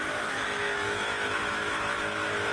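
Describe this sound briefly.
Hypervolt percussive massage gun running.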